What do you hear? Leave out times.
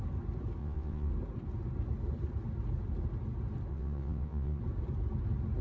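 Steady low rumble of a car driving on a wet freeway, heard from inside the cabin: tyre and road noise with the engine underneath.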